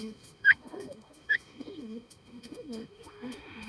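Birds calling: low, wavering coos repeat throughout, with a short high chirp about two-thirds of a second in and another at a second and a half. Faint ticks come as a grey francolin pecks at food on the ground.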